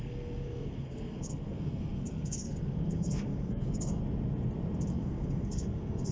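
Airbus A330-200 jet engine and cabin noise heard from a seat beside the engine: a steady low rumble that grows louder and heavier about two and a half seconds in. Light rattling ticks come and go on top.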